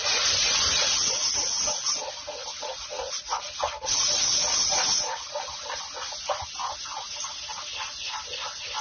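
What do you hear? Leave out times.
Sandpaper worked by hand over dried body-filler patches and the painted body of a Squier electric guitar.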